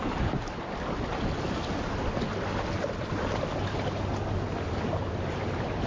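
Seawater washing and lapping against shoreline rocks, with wind rumbling on the microphone. A single sharp click comes near the end.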